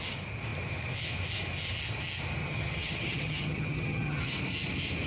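Night insects chirping in a pulsing chorus, the pulses coming about three a second.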